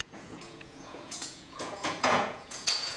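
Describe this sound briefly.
A few sharp clinks of a china cup, saucer and plate being handled, among rustling and sipping sounds as someone drinks from the cup.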